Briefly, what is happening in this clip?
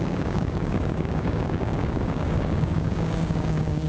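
Multirotor drone's electric motors and propellers humming steadily, recorded by the onboard camera, with wind rushing over the microphone.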